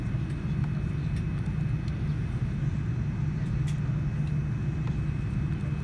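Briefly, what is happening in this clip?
Steady cabin noise inside a Boeing 787-9 taxiing with its engines at idle.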